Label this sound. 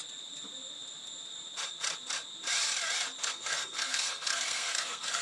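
electric drill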